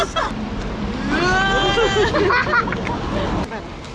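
A startled shriek from a passer-by about one and a half seconds in, then laughter and exclamations, over a steady low rumble of road traffic that drops away near the end.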